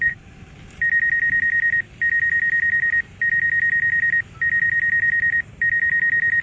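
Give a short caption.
DJI flight app warning beeps.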